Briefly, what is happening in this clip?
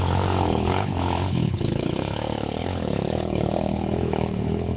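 Small air-cooled single-cylinder dirt bike engines revving up and down repeatedly as the bikes pick their way over a rocky dirt trail.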